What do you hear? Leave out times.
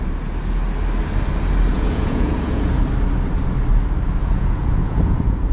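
Engine and road noise inside the cabin of a Hyundai Creta 2022 SUV driving at low city speed: a steady low rumble.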